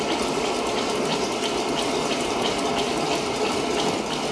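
Working-model Fourdrinier paper machine running: a steady mechanical clatter of its gear drives and rollers, with a regular click about two or three times a second.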